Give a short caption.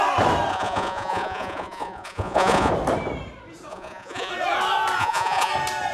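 Wrestling crowd shouting and yelling.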